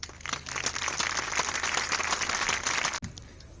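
Outdoor audience applauding: scattered claps at first that quickly fill into dense applause, stopping abruptly about three seconds in.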